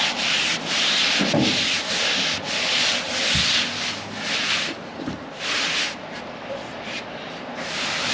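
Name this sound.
rag rubbing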